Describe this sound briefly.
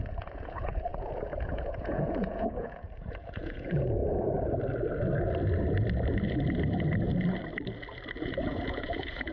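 Water churning and bubbling around an underwater camera as a spearfisher swims and dives at night.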